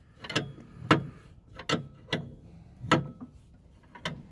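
Sharp metallic clicks, six in all at uneven spacing, from wrench work on the combine's rotor drive.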